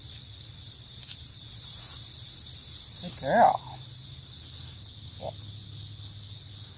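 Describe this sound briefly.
Steady high-pitched chorus of insects chirring in the background, with a few short spoken dog commands breaking in.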